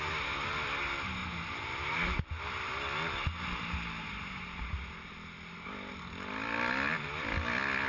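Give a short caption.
Dirt bike engine revving up and down again and again as it is ridden hard through the gears, heard from a helmet camera with steady wind rush.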